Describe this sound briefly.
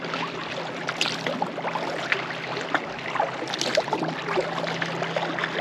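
Kayak paddling: water splashing and trickling off the paddle blades.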